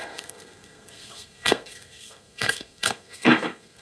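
A tarot card deck being handled: four sharp snaps or taps in the second half, the last the loudest.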